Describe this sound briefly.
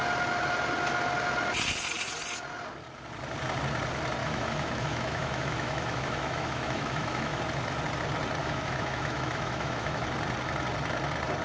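Old metal lathe running steadily, its motor and geared headstock giving a constant hum.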